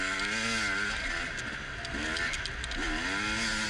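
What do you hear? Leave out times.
Dirt bike engine revving up and down over and over as the rider works the throttle through a slick, muddy trail.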